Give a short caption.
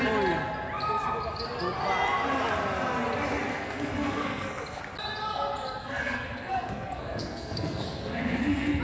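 Sounds of a live basketball game in a large gym: the ball bouncing on the hardwood court, with voices calling and shouting throughout.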